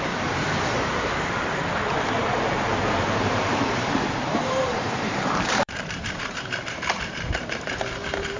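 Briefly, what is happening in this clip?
Wind noise on the microphone and street traffic while riding along a city road.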